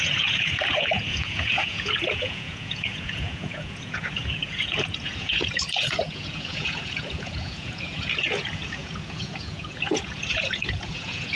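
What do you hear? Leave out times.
Water trickling and splashing off a fishing net as it is hauled by hand out of the river into a small wooden boat. The drips and splashes come irregularly.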